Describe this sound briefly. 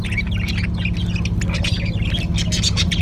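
A flock of budgerigars chattering and chirping, many short high calls overlapping without a break.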